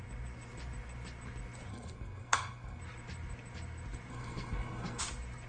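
Green plastic pry tool working under the edge of a Microsoft Surface RT tablet's screen: two sharp cracking snaps about two and a half seconds apart, with faint small ticks between them.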